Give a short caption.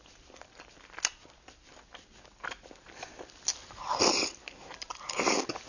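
Close-miked chewing of sticky-rice zongzi, with wet mouth sounds and many short clicks, and louder bursts of chewing now and then.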